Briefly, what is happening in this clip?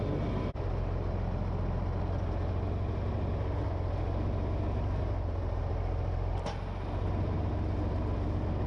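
John Deere 4620 tractor's six-cylinder diesel engine running steadily as the tractor drives.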